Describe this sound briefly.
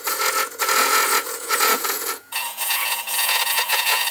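A roughing gouge cutting a spinning wooden spindle on a Nova Comet II lathe running at 1420 RPM, taking it down to size.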